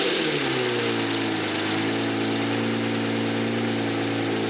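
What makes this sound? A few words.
car engine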